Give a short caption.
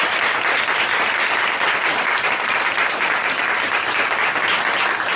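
Small audience applauding, many hands clapping steadily without a break.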